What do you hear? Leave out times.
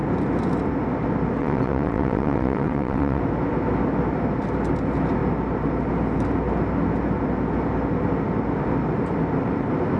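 Airbus A320 cabin noise in cruise: a steady rush of airflow and engine drone heard from a window seat near the wing.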